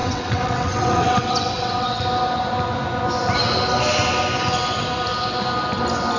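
Basketball being dribbled and bouncing on a hardwood gym floor during play, mixed with players' voices.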